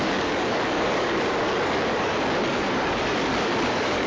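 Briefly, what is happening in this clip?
Double-stack container train cars rolling past close by: loud, steady noise of steel wheels on rail.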